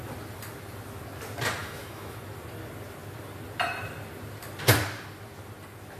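Glassware and objects being handled on a coffee bar counter: a light knock, then a short glass clink as the glass pour-over server is set on the scale, and a louder sharp knock about four and a half seconds in. A steady low hum runs underneath.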